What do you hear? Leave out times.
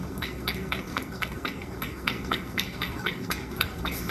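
A cat lapping water from a pet water fountain.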